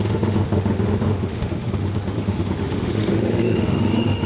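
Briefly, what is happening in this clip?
Motorcycle engine running steadily while riding, heard from on board the bike, its pitch shifting a little with the throttle.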